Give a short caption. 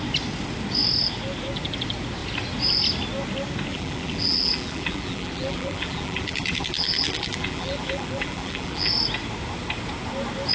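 Outdoor wildlife sounds.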